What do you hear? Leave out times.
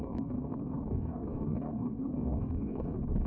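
Loud, steady rumble of wind and rolling noise on the microphone of a moving bicycle, unbroken throughout.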